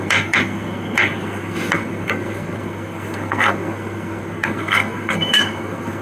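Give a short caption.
Kitchen knife dicing cucumber on a plastic cutting board: sharp taps of the blade striking the board, coming in short irregular clusters with pauses between them.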